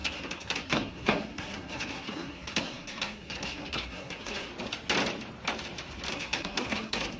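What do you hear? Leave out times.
Hailstones pelting window glass: a dense, irregular patter of hard taps and knocks that never lets up, over the steady hiss of the storm.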